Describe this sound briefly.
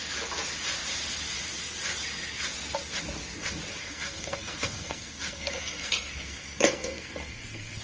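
Cabbage and pork stir-frying in an iron wok over a single gas burner. Steady sizzling, with the metal spatula scraping and clanking against the wok as the food is tossed.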